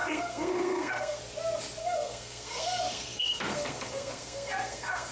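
Six-week-old Pomeranian puppy whimpering and yipping in a string of short cries, with a sharp click about three seconds in.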